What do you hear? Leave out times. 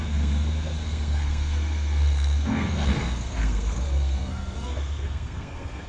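A heavy diesel truck engine running as the loaded truck drives slowly along the pier and up the ferry's loading ramp.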